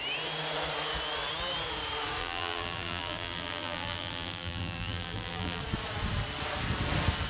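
A small drone's electric motors whining in flight, the pitch wavering up and down. Wind gusts rumble on the microphone from about halfway through.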